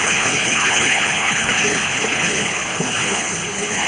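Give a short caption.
Mixed vegetables and ground masala frying in oil in a nonstick pan: a steady sizzle, with a few light taps and scrapes as a wooden spatula stirs them through the spices.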